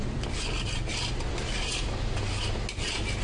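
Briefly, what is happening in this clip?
Metal spatula scraping and stirring thick khoa around a metal kadhai in repeated rasping strokes, over a steady low hum. The milk has cooked down to khoa and is kept moving so it does not stick to the bottom of the pan.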